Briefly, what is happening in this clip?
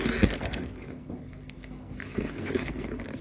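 Hands handling leather sneakers and their wrapping: irregular crinkling and rustling of paper and plastic, with scattered small clicks and rubs and a few louder spells of handling.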